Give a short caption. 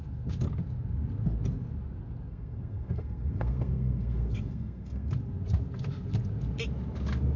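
Suzuki Escudo SUV being driven, heard from inside the cabin.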